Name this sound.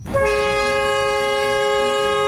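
train horn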